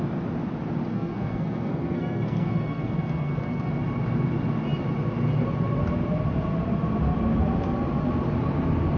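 Subway train running in the station: a low rumble that grows from about halfway, with an electric whine rising in pitch in the second half.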